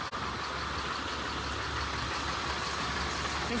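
Flatbed tow truck's engine idling steadily.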